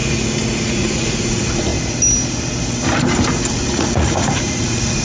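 Homemade refrigerant recovery pump running with a steady low hum while it draws R-134a refrigerant out of a refrigerator. A brief high metallic ping comes about two seconds in, then a few clicks and knocks.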